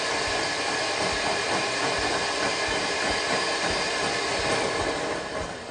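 Electric hand mixer running steadily, its beaters whipping chilled cream to stiff peaks in a glass bowl: an even motor whine with the churn of the beaters, dying down about four and a half seconds in.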